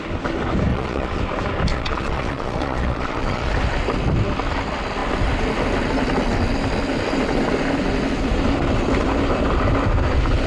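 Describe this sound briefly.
Yeti SB165 mountain bike riding down a dry dirt and gravel trail: tyres rolling and crunching over loose rock, with knocks and rattles from the bike over bumps and steady wind rushing across the microphone.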